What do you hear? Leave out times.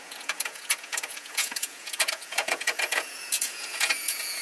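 A small screwdriver prying push-in plastic trim clips out of a van's lining board: a run of small clicks, taps and scrapes.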